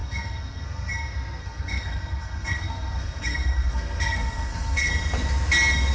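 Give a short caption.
Amtrak GE P42 Genesis diesel locomotives bringing a passenger train into a station.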